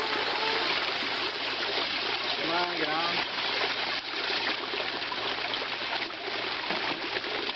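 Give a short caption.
Steady running, splashing water at a koi pond.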